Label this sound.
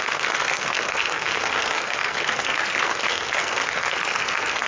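audience applause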